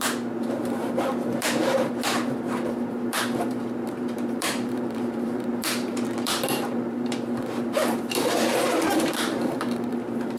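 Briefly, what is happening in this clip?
Irregular sharp plastic clicks and snaps as the plastic bezel of a Samsung NP305E7A laptop screen is pried off by hand and the screen assembly is handled on the bench, over a steady low hum.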